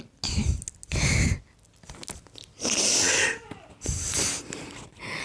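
Stifled giggling: several short bursts of laughing breath puffed straight into a clip-on microphone held close to the mouth, some with a low thump of air on the mic.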